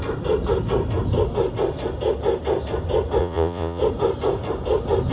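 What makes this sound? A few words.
model train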